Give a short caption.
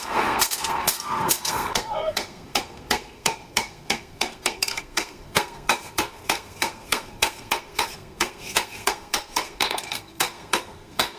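Hand hammer striking a hot steel strip cut from a motorcycle disc brake rotor on an anvil.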